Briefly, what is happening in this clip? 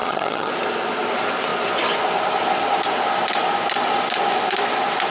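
Plastic toy tool pieces clicking and clacking as they are handled.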